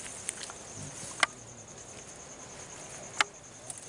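Insects chirring in a steady, high, finely pulsed trill. Two sharp snaps cut through it, about one and a half seconds in and again two seconds later.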